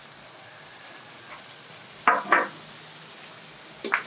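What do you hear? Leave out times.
Metal spatula scraping and clanking in a wok while prawn curry fries with a steady sizzle.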